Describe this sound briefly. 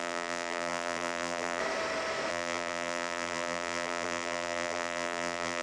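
Electric train passing.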